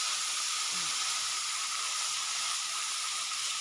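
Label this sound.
frying food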